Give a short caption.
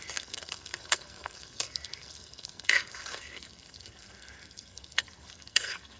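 Spoon stirring food that is frying in a pan, scraping and knocking against the pan several times over a soft sizzle.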